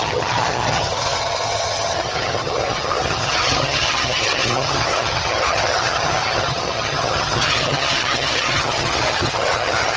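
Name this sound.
model train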